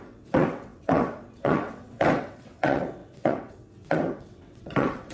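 A metal round cake pan full of batter rapped down on the counter about ten times, roughly two knocks a second, each with a short ringing decay. This settles the batter and knocks out air bubbles before baking.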